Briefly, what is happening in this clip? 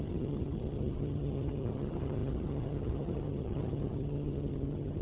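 Steady rush of air around a glider's cockpit canopy in flight, with heavy low wind buffeting on the microphone.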